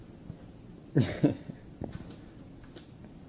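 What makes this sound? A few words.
huff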